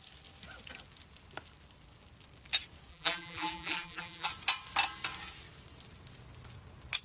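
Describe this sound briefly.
Metal spatulas scraping and clacking against a flat iron griddle as spiced boiled-egg pieces are tossed and scooped up, in irregular clusters of sharp clicks over a light sizzle of frying.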